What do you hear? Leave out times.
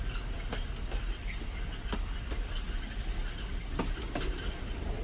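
Alishan Forest Railway narrow-gauge train, hauled by a DL-41 diesel locomotive, running along the track: a steady low rumble with irregular clicks and clacks of the wheels over the rails.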